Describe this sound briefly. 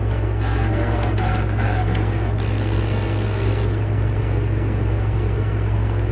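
Brother ScanNCut cutting machine running a cut: its motors whir steadily over a constant low hum as the blade carriage and mat move, with faint ticking and two brief higher, louder whirs along the way.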